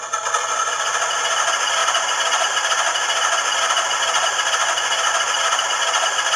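HO-scale rotary snowplow's DCC sound decoder playing a loud, steady mechanical noise through its small speaker, with no bass. It builds up over the first half second and cuts off suddenly at the end.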